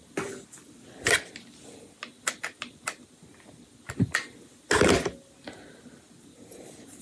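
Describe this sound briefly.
Irregular taps, clicks and knocks of small wooden bead feet and a wooden board being handled and pressed down on a table during hot-glue crafting.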